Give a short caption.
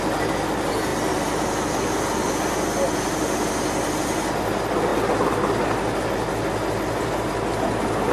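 Truck crane's engine running steadily under load while it lowers a rusted T-34 tank turret on its chains onto wooden beams.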